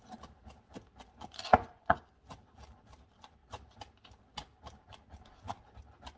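Chef's knife finely chopping rolled fresh basil on a plastic cutting board: quick steady knocks, about four a second, with one louder knock about one and a half seconds in.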